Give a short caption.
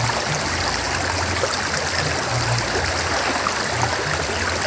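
Shallow river running over rocks.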